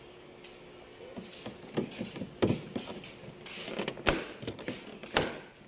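Grey plastic interior trim panel of an Isuzu MU-X being pressed and tapped back into place by hand: several sharp knocks and clicks of the plastic starting about two seconds in, with rubbing between them.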